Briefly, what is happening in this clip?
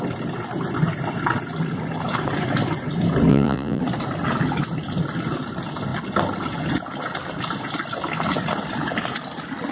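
Heavy rain pouring onto a flooded street, with water gushing and splashing on the floodwater in a steady rush.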